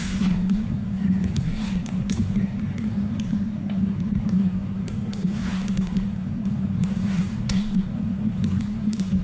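Computer mouse clicks, scattered and irregular, over a low steady hum.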